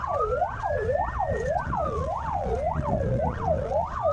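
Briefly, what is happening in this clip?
Fire service vehicle sirens sounding together.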